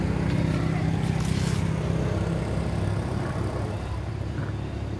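Motor vehicle engine running steadily, a low hum that eases off slightly in the second half.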